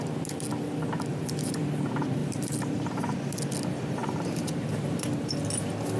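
Light metallic clinks and taps of steel parts and hand tools being handled at a coupling drive gear, scattered irregularly, with a few sharper clicks about five seconds in. A steady low hum runs underneath.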